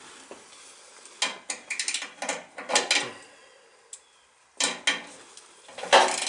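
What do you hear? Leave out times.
Irregular metallic clicks and rattles of hands working meter test leads and wire connectors inside a furnace's sheet-metal cabinet, at the blower motor's run capacitor, which is suspected to be bad.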